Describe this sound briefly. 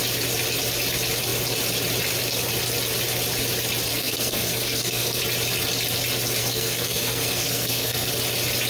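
Top-load washer filling with water: a steady rush of water into the tub over a low, even hum.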